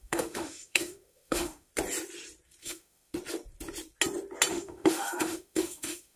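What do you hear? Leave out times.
Steel spoon stirring and scraping roasting urad dal and sesame seeds around a kadai, in repeated irregular scrapes and clinks of metal on the pan.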